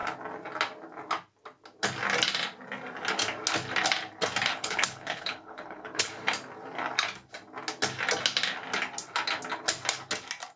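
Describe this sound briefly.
Glass marble rolling and clattering around a homemade all-wood pinball machine, with the wooden flippers clacking and the ball knocking against the wooden rails, a dense run of clicks and rattles.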